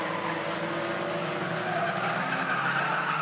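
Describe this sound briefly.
A pack of bangerstox racing cars running hard around an oval, several engines revving over one another with tyres skidding through the bend.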